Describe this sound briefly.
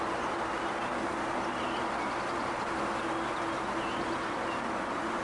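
A short rustle.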